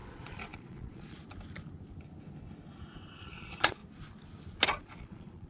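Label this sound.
fishing rod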